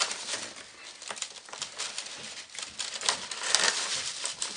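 Rustling and crackling of a clear plastic display case being handled among foam packing peanuts while the tape on it is cut with small scissors and pulled off, with many short irregular clicks and crinkles.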